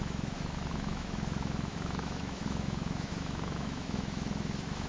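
Persian cat purring with a low, steady purr that rises and falls breath by breath, content while its chin is scratched.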